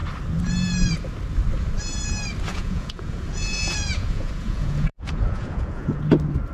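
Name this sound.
sheep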